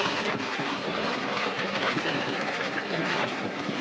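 Loaded ice-fishing sled dragged over bare lake ice: a steady, gritty scraping hiss.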